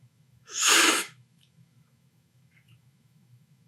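A single loud, hissy slurp, about half a second long and about a second in: coffee sucked hard off a cupping spoon, the forceful aspirating slurp used in coffee cupping to spray the brew across the palate.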